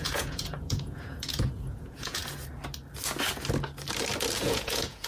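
Crumpled brown packaging paper crinkling and rustling as it is handled, with irregular light clicks and taps.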